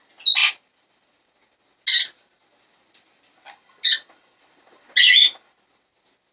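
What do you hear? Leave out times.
Jenday conure calling.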